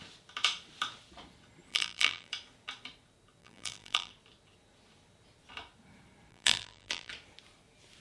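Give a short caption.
Small steel hex key clicking and scraping against screw heads and the aluminium frame as the Y-axis belt-tensioner screws on an Ender 3 Pro 3D printer are loosened: scattered sharp metallic clicks, some in quick clusters.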